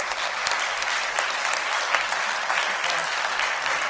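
Audience applauding: many hands clapping together in a dense, steady spell of applause.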